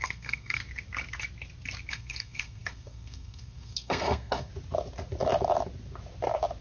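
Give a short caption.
Close handling noise of hair things, a plastic squeeze bottle and a hairbrush: a quick run of small crackling clicks.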